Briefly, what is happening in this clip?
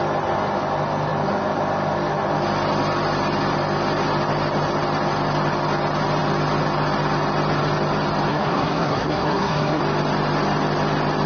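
LG Intellowasher 5 kg front-loading washing machine running a wash cycle: a steady motor hum as the drum turns the wet, soapy laundry.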